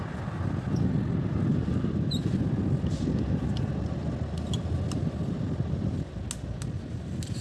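A steady low rumble, with a few small sharp clicks scattered through it as a hex key works the screws of an aluminium transom window's hinge fitting.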